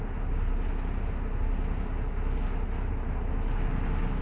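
Steady engine and road rumble of a moving bus, heard from inside the cabin.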